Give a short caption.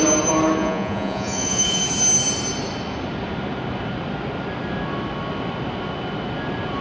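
Steady hum of W7-series Shinkansen trains standing at the platform.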